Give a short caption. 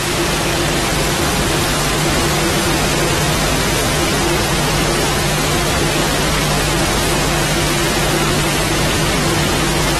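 Loud, steady hiss of noise with a low hum under it that does not change.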